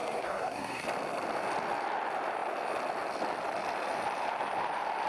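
Paramotor engine in flight, a steady, unbroken drone with a grainy buzz.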